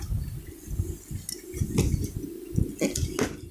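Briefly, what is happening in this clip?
Hands handling a cardboard box right against the microphone: low rubbing and knocking.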